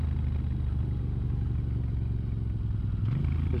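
Moto Guzzi V7's air-cooled V-twin running steadily under way, its pitch rising briefly a little past three seconds in.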